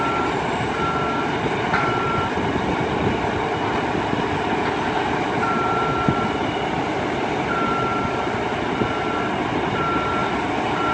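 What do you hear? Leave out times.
Diesel engine of a truck-mounted crane running steadily under lift work.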